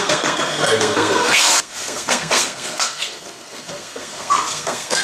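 Indistinct chatter of a crowded room, then a few sharp knocks about two to three seconds in.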